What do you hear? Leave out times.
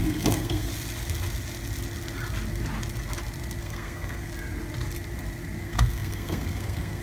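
Small wholewheat pancakes sizzling faintly in a greased multi-cup nonstick pan as they are turned over with a fork.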